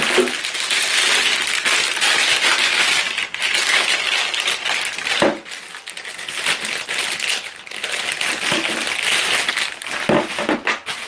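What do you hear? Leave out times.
Clear plastic packaging bags crinkling and rustling as cables and a power adapter are pulled out of them, with a few sharp knocks as parts are set down.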